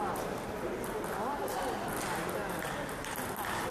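Table tennis ball clicking off paddles and the table in a rally, several sharp clicks mostly in the second half, over background chatter of voices.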